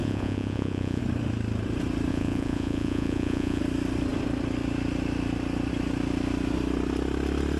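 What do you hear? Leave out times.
Yamaha Raptor 700 ATV's single-cylinder four-stroke engine running under way.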